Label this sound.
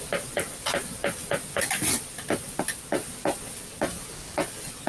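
stylus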